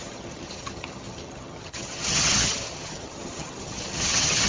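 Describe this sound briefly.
Rustling in grass and brush.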